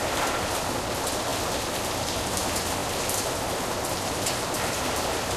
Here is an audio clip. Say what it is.
Medium Rain Ambience Tin Roof Top edlarez vsnr
Medium Rain Ambience hitting a Tin Roof top edlarez vsnr
rain, medium, ambience, soft, raining